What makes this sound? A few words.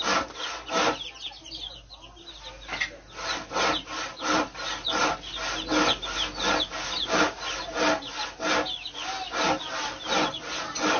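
rasping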